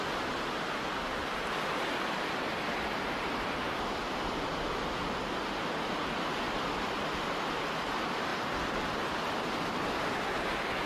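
Surf on a sandy beach: small breaking waves and the wash of foam up the sand, a steady rushing hiss with no single wave standing out.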